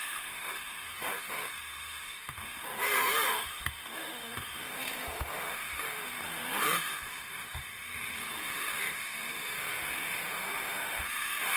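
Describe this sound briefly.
Dirt bike engine revving hard, its pitch climbing and dropping again and again as the rider accelerates, shifts and backs off around a motocross track. Wind rushes over the helmet microphone the whole time, and sharp knocks come through now and then from bumps and landings.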